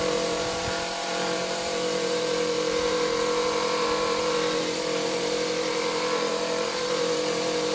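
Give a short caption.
Handheld straight grinder with a sanding disc running at speed, grinding paint and filler off a car's wheel arch down to the metal.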